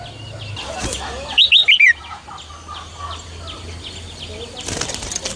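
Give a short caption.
Red-whiskered bulbul calling again and again.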